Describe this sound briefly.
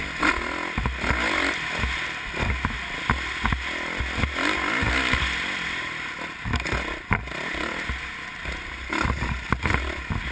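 Off-road motorcycle engine running and revving unevenly as the bike rides a rough dirt trail, with irregular low thumps of wind buffeting the helmet-mounted microphone and clatter from the bike over bumps.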